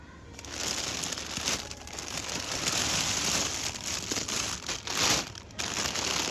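Plastic bags of frozen McCain French fries crinkling and rustling in uneven surges as a hand rummages among them and pulls one out, from about half a second in until near the end.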